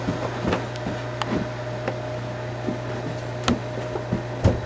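A steady low electrical hum with a faint higher steady tone, with scattered light knocks and clicks at irregular intervals, the sharpest about a second in and near the end.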